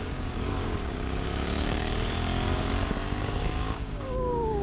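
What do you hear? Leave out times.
Honda CTX700N's 670 cc parallel-twin engine through a Radiant Cycles Shorty GP slip-on exhaust, pulling away from a stop and accelerating up through the gears, its pitch climbing in several runs.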